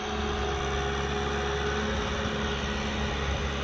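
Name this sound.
tractor engine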